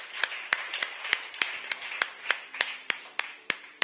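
A man clapping his hands in a steady, even rhythm, about three claps a second.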